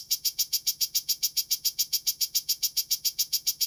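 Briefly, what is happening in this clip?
Recorded songs of Indonesian cage songbirds, a masteran tutor mix of cucak cungkok, cililin and kapas tembak (katem). Many short rising whistled notes and quick chip series.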